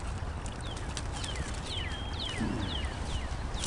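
A songbird calling: a run of short, quick down-slurred chirps through the middle. A sharp click comes just before the end.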